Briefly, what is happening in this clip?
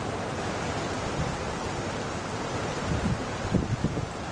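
Rushing water of Takakkaw Falls and the glacial river below it: a loud, even roar with a few low bumps.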